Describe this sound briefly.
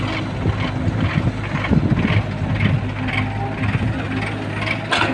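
Diesel engines of a Tata Hitachi excavator and a tractor running steadily.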